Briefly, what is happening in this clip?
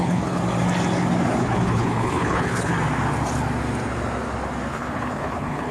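Motor vehicle noise.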